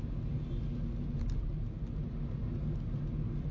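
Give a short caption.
Steady low rumble of a car's engine and tyres on a wet road, heard from inside the cabin.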